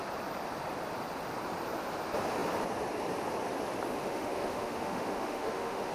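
River running high in flood, a steady rush of fast-flowing water, briefly louder for about half a second a little over one and a half seconds in.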